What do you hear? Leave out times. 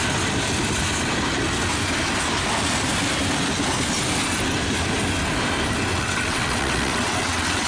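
Norfolk Southern coal train's hopper cars rolling past at a steady, even level, their steel wheels running over the rails.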